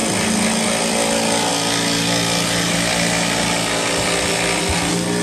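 An electric power tool running steadily with a constant motor hum, cutting off suddenly near the end.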